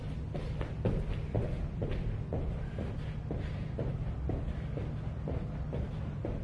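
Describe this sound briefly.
Star jumps (jumping jacks).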